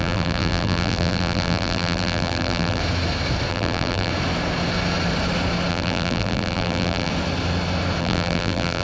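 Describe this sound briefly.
A fishing boat's engine running steadily while trolling, a continuous low drone over an even hiss.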